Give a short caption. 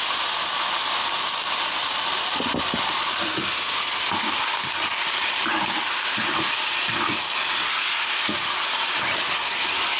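Meat sizzling and frying in a blackened wok over a wood fire, with a metal ladle stirring and scraping against the pan again and again.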